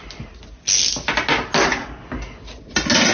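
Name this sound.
cardboard scoring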